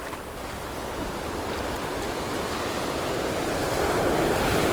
In the beach, Sound of the waves
Zoom H6 MS+ Rode NT4
Yilan County, Taiwan, 26 July 2014, ~16:00